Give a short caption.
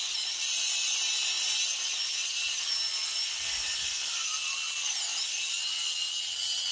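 Angle grinder with a cutoff wheel running under load, cutting through the ends of over-long steel bolts.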